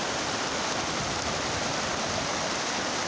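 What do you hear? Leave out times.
Rocky stream rushing over and between boulders in a small rapid: a steady, even rush of water.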